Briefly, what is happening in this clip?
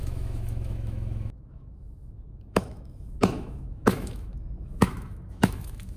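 Car tyre rolling over and crushing bell peppers and other food, with crunching and cracking over the low running of the car's engine.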